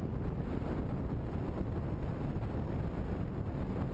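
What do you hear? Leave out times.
Motorcycle engine running while riding, mixed with wind rushing over the handlebar-mounted camera's microphone.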